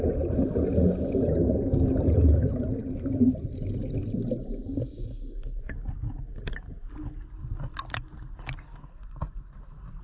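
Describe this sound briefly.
Scuba diving underwater.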